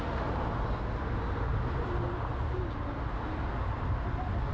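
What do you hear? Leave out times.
Traffic on a busy city street, heard from a bicycle.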